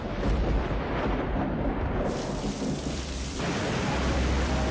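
Heavy rain pouring down, a loud steady rush with a deep rumble underneath; the hiss gets brighter about two seconds in.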